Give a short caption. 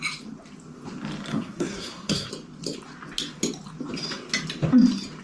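Metal forks clinking and scraping on ceramic plates as two people eat.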